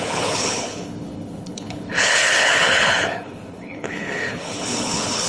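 A woman breathing deeply and audibly in and out, three breaths of rushing air, the loudest about two seconds in. The breaths are paced with a slow yoga leg movement.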